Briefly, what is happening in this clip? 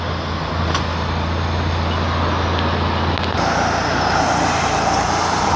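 Wind buffeting a handheld microphone over steady outdoor background noise.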